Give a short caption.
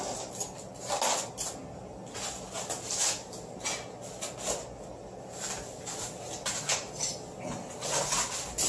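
Handling noise from assembling PVC pipe and foam float tubes: scattered knocks, rubs and clatter as foam is slid onto the pipe and the frame is moved.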